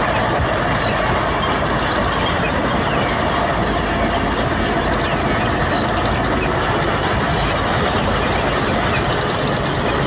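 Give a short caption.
Distant diesel truck engines running steadily as two trucks climb a rough dirt track, heard as an even rumble and hiss, with a few short high chirps over it.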